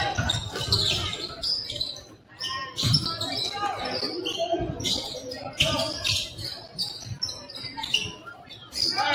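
A basketball bouncing on a hardwood gym floor in irregular thuds during play, with players' and spectators' voices echoing in the gym.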